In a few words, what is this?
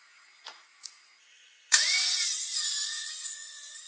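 chop saw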